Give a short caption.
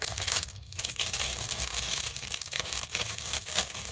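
Hands and hair rustling and crackling close to the microphone as a small elastic rubber band is wrapped around a section of hair, in a rapid, uneven stream of little clicks.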